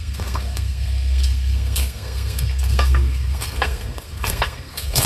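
Twigs and leaves crackling and rustling in cut brush: scattered light clicks over a faint low rumble, with a louder burst of rustling near the end.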